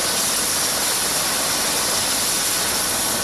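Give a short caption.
Eurocopter EC135 P2 helicopter's twin turboshaft engines running on the ground: a steady turbine whine over a strong, high hiss.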